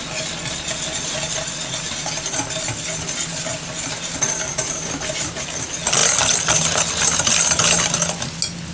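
Wire balloon whisk stirring flour and corn starch into egg yolks and sugar in a glass bowl: faint soft scraping at first, then faster, louder whisking from about five and a half seconds in, with two sharp clicks of the whisk against the glass near the end.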